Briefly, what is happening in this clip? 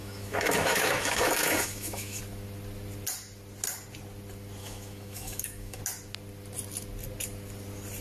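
Scattered small clicks and taps of gloved hands handling an opened Samsung Galaxy S9 Plus's motherboard and frame.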